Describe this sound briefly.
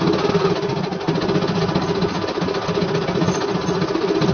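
CNY E900 computerised embroidery machine stitching a design, its needle and motor running steadily.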